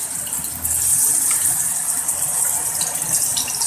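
Ginger and green-chilli paste sizzling steadily in hot cooking oil in a stainless steel kadai.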